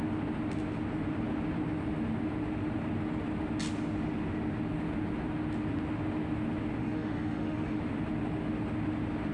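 Steady low rumble with a constant droning hum on the deck of a docked cruise ship, with one brief faint high click about three and a half seconds in.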